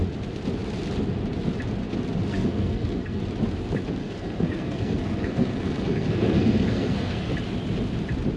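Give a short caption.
Rain drumming on a car's roof and glass together with the rumble of tyres on a wet road, heard inside the cabin of a Tesla.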